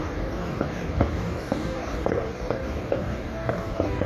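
Aerial fireworks bursting in a quick, irregular run of sharp pops, about three a second, over a low steady background rumble.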